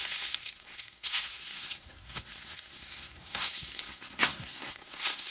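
Footsteps crunching through dry fallen leaves and brittle grass, roughly one step a second.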